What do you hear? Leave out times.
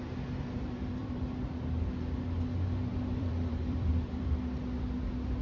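A Sydney Trains Waratah double-deck electric train hums steadily while stopped at the platform, with a constant low tone.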